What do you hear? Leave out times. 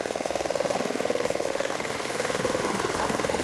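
Eurocopter EC130 light helicopter running close by, its rotor blades beating in a rapid, steady chop.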